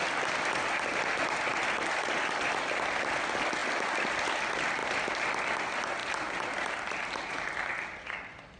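Audience applauding in a hall, with one person clapping close to the microphone about three times a second. The applause dies away near the end.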